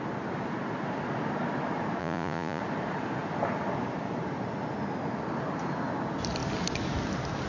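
Steady outdoor background noise with no distinct source. About six seconds in it changes to wind buffeting the microphone, with a few sharp clicks.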